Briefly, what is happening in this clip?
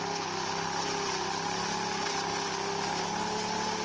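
Truck-mounted leaf vacuum running steadily, its engine and fan giving a constant hum whose pitch wavers slightly, with a rushing noise as leaves are sucked up through the wide intake hose.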